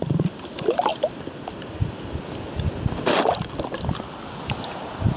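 Water gurgling and sloshing as a metal mug is dipped into a shallow stream to fill it, with one louder splash about three seconds in and water pouring off the mug as it is lifted out.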